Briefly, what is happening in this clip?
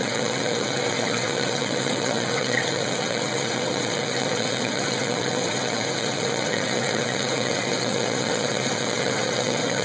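Aquarium pump and filtration running: a steady low hum with an even rush of moving water.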